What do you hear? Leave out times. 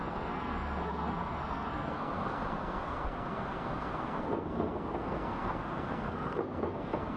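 City street traffic heard from above: a steady wash of car engine and tyre noise from vehicles passing through an intersection.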